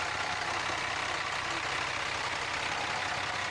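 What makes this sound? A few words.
pickup truck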